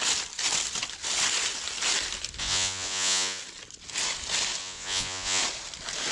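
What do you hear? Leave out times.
Dry fallen leaves crackling and rustling as gloved hands push them aside and dig in the leaf litter. The sound comes in several long stretches with short pauses between.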